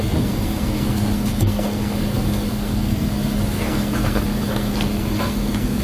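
Steady low hum of room background noise, with a few faint keyboard and mouse clicks.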